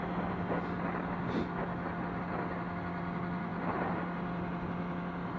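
Kawasaki ZX-6R inline-four engine running with a steady hum at constant motorway cruising speed, mixed with wind and road noise heard from a helmet-mounted camera.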